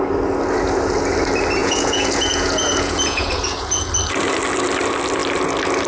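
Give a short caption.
Chip-coated chicken pieces deep-frying in a pan of hot oil: a steady sizzle and bubbling, with a few sharp clicks.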